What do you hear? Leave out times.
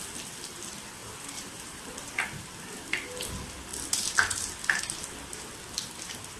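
Chicken cutlets deep-frying in hot oil in a pan: a faint sizzle with scattered sharp crackles and clicks.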